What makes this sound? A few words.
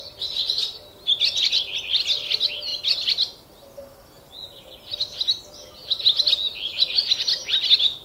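birds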